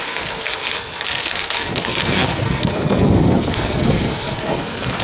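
Wind buffeting the microphone over the rumble of gravel-bike tyres rolling along a rough dirt lane, with a few scattered clicks and rattles.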